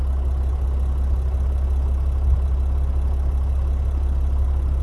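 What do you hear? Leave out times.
Land Rover Defender 110 engine idling while stopped, a steady low hum with faint hiss over it.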